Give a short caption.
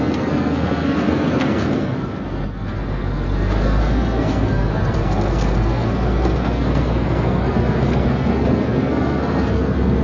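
MaxxForce DT inline-six diesel engine of an International 4300 truck running steadily at idle with a deep rumble.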